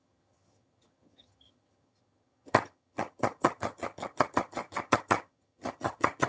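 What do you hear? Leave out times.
Carrots being sliced with a crinkle-cut knife on a bamboo cutting board: three chops.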